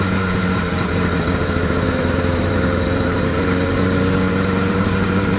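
Small engine of a motorized bicycle running steadily under way, holding a nearly constant pitch at cruising speed. The sound changes abruptly near the end.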